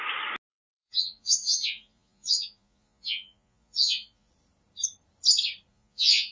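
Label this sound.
dog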